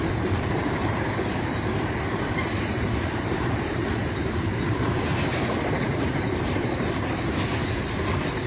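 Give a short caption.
A freight train passing close by.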